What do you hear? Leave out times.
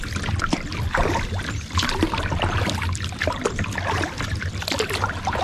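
Kayak paddle strokes in pond water: water splashing and dripping off the paddle blades in small irregular splashes, over a low steady rumble.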